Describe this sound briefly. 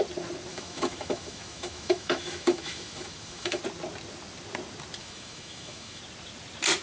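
Action of an 1898 Krag rifle being worked by hand: a string of light metallic clicks and rattles.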